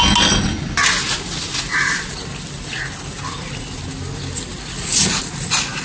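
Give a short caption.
Chowmein noodles and vegetables sizzling in a hot oiled wok as they are stir-fried with a spatula, a steady loud sizzle.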